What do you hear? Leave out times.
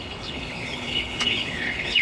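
Small birds chirping in quick runs of short, high notes over a faint steady hiss.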